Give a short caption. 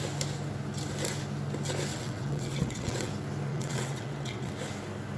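A bare hand mixing a dry spice mix with chunks of jaggery in a steel pot: repeated soft crunching, rustling and scraping against the metal, over a steady low hum.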